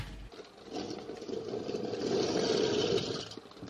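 Elbow macaroni being stirred in a saucepan of water with a spatula: a swishing, scraping noise that builds from about half a second in and stops suddenly near the end. A few light clicks come at the start.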